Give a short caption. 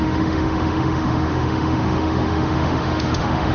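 Kubota SVL95-2s compact track loader's diesel engine running steadily under load, with a steady tone held in its note, as its tree shear pushes into brush.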